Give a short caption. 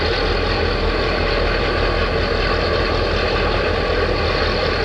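Steady drone of heavy diesel engines, unchanging, with a deep rumble and a constant hum over it.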